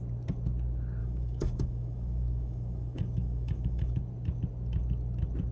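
Computer keyboard keys tapped in quick, irregular clicks, a few a second, with one louder click about one and a half seconds in, over a faint steady hum.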